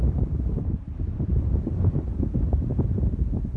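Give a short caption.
Thunder from a storm: wind buffets the phone microphone throughout.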